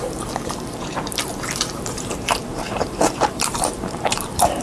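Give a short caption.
Close-miked eating of instant yakisoba noodles with chopsticks: wet chewing clicks throughout.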